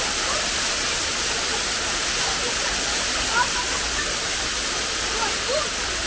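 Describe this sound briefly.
A cascade fountain's water pouring down a granite wall and splashing into the channel below: a steady, even rush of falling water.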